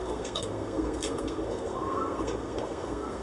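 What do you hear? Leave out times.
Close-up eating sounds of crispy fried chicken: scattered crunchy clicks and wet mouth sounds while chewing.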